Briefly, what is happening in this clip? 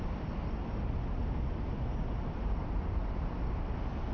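Steady rushing noise of a bicycle ride along a street: wind and rolling tyre noise, heaviest in the low end.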